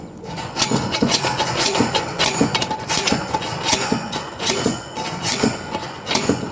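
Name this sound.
metal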